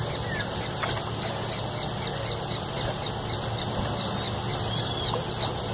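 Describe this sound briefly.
A faint, steady chorus of insects chirring, with a little open-air background noise.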